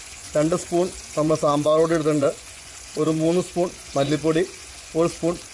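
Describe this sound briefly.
A man talking in short phrases over the faint sizzle of chopped vegetables frying in oil in a wide pan.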